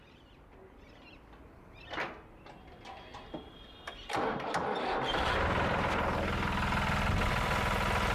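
New Holland 5500 tractor's non-turbo diesel engine starting about halfway in and settling into a steady idle, after a few short knocks.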